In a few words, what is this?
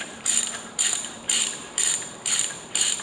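ratchet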